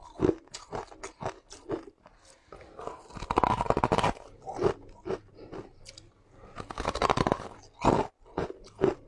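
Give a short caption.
Crunching and chewing of sugar-frosted crystal sweets, close to the microphone: rapid, dense crunches that swell into louder runs with each new bite.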